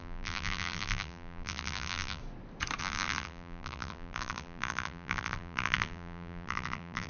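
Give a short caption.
Typing on a Medicine 60 mechanical keyboard with lubed Zealistotle switches on a PVD brass plate.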